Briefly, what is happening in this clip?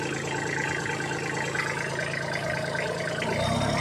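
Kubota B2441 compact tractor's three-cylinder diesel engine running under load as it pulls a turmeric-digging implement through the soil.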